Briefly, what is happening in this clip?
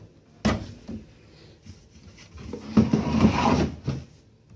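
A small refrigerator's door being pulled open.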